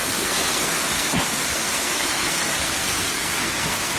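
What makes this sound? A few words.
waterfall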